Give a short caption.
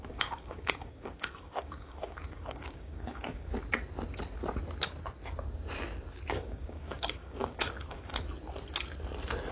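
Close-miked chewing of rice and spicy mutton curry eaten by hand, with many sharp, wet mouth clicks and smacks at an irregular pace.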